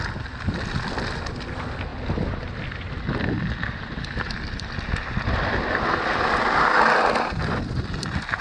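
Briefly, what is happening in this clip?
Ride noise from a Scott E-Genius electric mountain bike on a trail: wind buffeting the microphone, a low rumble of fat tyres over rough ground, and many short knocks and rattles.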